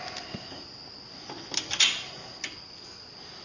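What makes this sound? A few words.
carburetor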